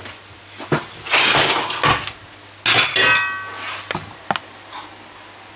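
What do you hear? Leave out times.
Metal ladle clinking and scraping against a stainless steel saucepan of cream sauce: a string of light taps and short scrapes.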